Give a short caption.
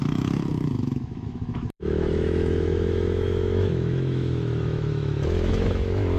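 Yamaha TT-R110's small air-cooled single-cylinder four-stroke engine running under throttle on the move, its pitch stepping up and down with throttle and gear changes.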